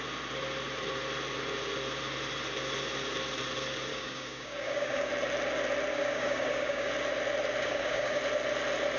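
Electric countertop blender running steadily with a glass jar of thick milk mixture; about halfway through, its hum steps up in pitch and gets louder, and it cuts off suddenly near the end.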